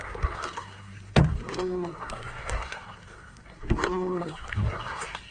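Kayak paddle strokes in calm water: a sharp hit as the paddle goes in, about every two and a half seconds. Each stroke is followed by a drawn-out voice calling "un" to count it.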